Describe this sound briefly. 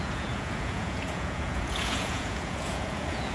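Wind buffeting the microphone over the steady rush of a flowing river.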